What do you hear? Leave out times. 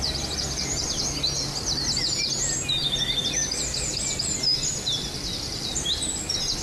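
Songbirds chirping and singing, many short calls and trills overlapping.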